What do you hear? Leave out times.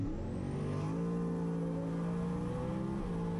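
Turbocharged 4.6-litre two-valve V8 of a New Edge Mustang GT, heard from inside the cabin, running at low speed after a drag pass.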